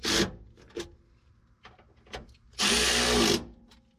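Cordless power ratchet driving the tailgate check's mounting bolts: a short burst of the motor just after the start, a few light clicks, then a louder run of under a second about three seconds in.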